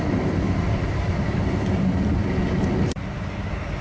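Semi-truck's diesel engine idling, heard from inside the cab as a steady low hum. The sound cuts out for an instant about three seconds in, then the idle carries on a little quieter.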